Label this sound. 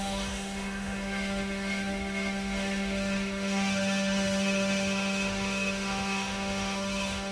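CNC spindle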